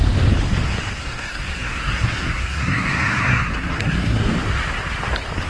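Wind buffeting the microphone during a downhill slide over snow, with the hiss of sliding on the snow swelling about two and a half seconds in.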